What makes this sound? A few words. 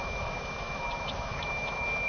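wheel squeal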